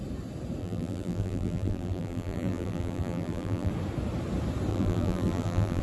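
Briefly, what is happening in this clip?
Sea surf breaking and washing up a sandy beach.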